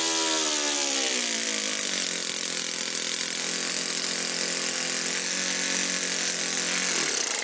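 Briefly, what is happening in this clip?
OS FS-91 Surpass four-stroke glow engine driving a 14x6 Master Airscrew propeller.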